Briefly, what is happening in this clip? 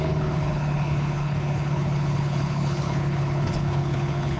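Caterpillar IT28 wheel loader's diesel engine heard from inside the cab.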